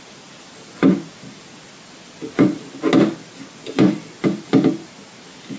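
Handling noise from a flower loom and yarn as the yarn is tied off: a handful of light, irregular knocks and clicks, the loudest about three seconds in.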